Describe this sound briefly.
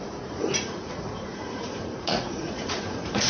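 Fifty-year-old platen letterpress.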